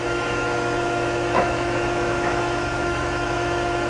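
Okamoto ACCUGAR-124N hydraulic surface grinder running without grinding: a steady electric hum from its motors and hydraulics, with a single light click about one and a half seconds in.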